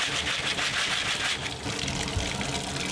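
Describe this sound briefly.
Bathtub faucet running into a plastic colander of aquarium gravel being rinsed.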